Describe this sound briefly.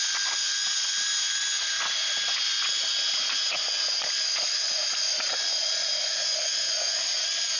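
Cordless drill running steadily as it turns the crank shaft of a hand-crank food strainer pressing cooked apples into applesauce, a constant motor whine with scattered light clicks and knocks.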